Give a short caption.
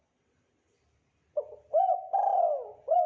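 Spotted dove cooing: three phrases of four or five rising-and-falling coos each, with short gaps between the phrases.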